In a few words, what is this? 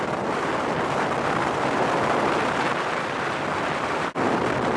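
outboard motor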